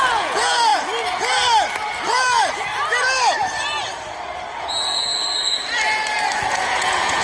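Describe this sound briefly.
Crowd noise in a school gym during a basketball game.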